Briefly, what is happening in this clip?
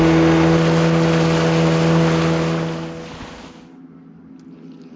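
A fishing boat's tiller outboard motor running steadily at speed with an even hum.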